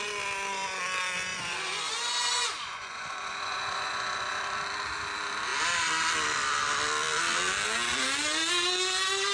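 Electric motor and gearing of a micro mini pulling tractor whining under load as it drags a weight-transfer sled down the table track. The pitch sags as the load builds, then climbs again near the end.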